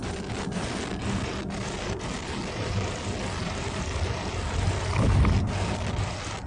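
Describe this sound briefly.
Car driving, heard from inside the cabin.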